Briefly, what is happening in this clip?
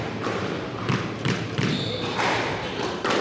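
Irregular thuds of squash balls striking rackets and court walls, about ten hits at uneven intervals, over a steady background murmur of the hall.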